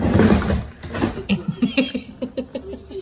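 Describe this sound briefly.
Six-week-old puppies playing.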